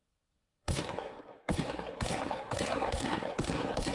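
Panzer EG200 semi-automatic shotgun fired eight times in quick succession, starting about a second in, about two shots a second, each report trailing a short echo. The gun cycles every round of Remington 1 1/4 oz game loads.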